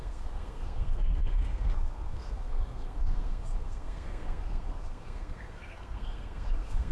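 Outdoor background noise: a low, fluctuating rumble with faint bird chirps now and then.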